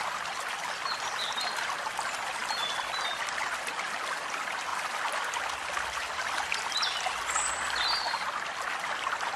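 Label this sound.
stream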